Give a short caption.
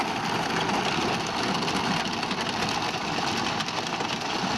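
Steady drone of a fishing boat's engine running under way, mixed with rushing water and wind noise on deck.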